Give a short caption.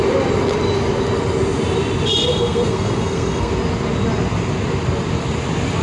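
Rolling noise of a passenger train on the rails, slowly fading as its last coach recedes down the line.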